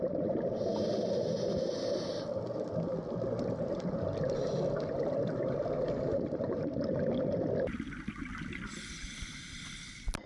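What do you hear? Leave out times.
Muffled underwater sound of scuba diving: a steady low rush, with bursts of regulator exhaust bubbles gurgling now and then.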